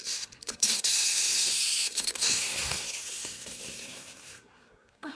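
A few clicks, then a loud rushing hiss that starts about half a second in and slowly fades away over about four seconds.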